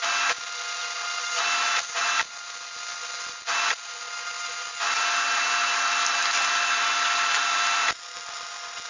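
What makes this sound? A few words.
MIG welder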